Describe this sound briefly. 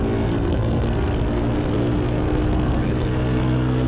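Motorcycle engine running under way.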